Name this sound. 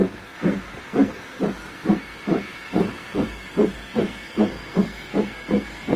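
steam locomotive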